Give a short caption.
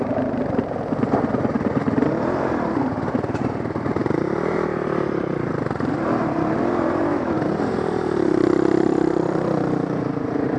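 Dirt bike engine running under load on a rocky trail, its pitch rising and falling with the throttle, with rattling from the ride.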